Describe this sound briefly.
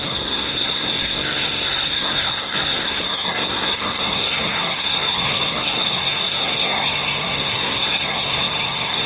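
Tropical forest insects droning in a steady high-pitched chorus of several layers, with a few faint short calls now and then.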